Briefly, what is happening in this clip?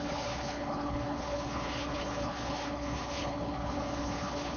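Steady rubbing and sanding sound over a constant hum, changing abruptly a few times.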